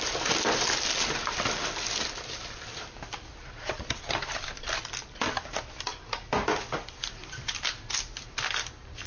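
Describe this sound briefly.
Foil trading-card pack wrappers crinkling and rustling as a pile of packs is handled and stacked, in irregular bursts of crackling with louder flurries now and then.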